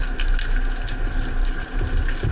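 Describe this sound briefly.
Underwater sound heard through a diving camera.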